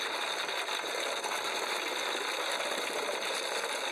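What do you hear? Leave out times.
Clockwork O gauge 0-4-4 tank locomotive running, a fast, dense clatter from its high wheel flanges striking the sleepers, which makes it bounce along the track.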